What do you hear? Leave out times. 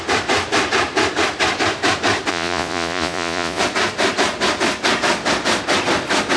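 Narrow-gauge steam locomotive working steam as it pulls a freight train past, its exhaust beating in a fast, even rhythm of chuffs.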